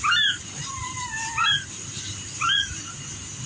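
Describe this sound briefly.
Tiny newborn kitten mewing over and over.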